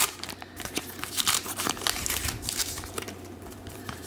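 Trading-card packaging crinkling and tearing open by hand, with the loudest crackle right at the start, then scattered lighter crackles and rustling.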